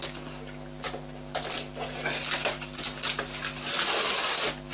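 Cardboard box being torn open by hand: scattered scratches and small crackles, then a loud tearing sound lasting under a second near the end.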